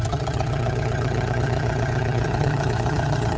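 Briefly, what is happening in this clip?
Mechanical VW ALH 1.9 TDI four-cylinder diesel running just after starting, its idle set too low and sounding a little funky.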